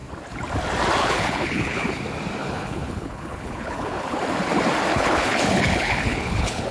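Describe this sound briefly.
Small sea waves washing up onto a sandy beach.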